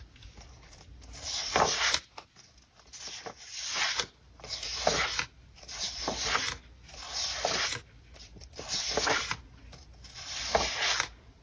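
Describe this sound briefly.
Sheets of printed craft paper being handled and turned one after another.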